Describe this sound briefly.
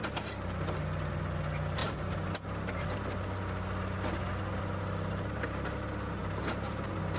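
Ford 555 backhoe running under load while its bucket digs roots out around a pine tree. The steady engine note steps up and down with the hydraulic work, with scattered knocks and clanks from the bucket and boom.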